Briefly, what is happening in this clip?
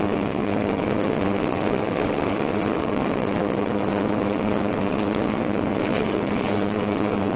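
A 12 hp Bolens lawn tractor's engine running loud under load while clearing dense brush.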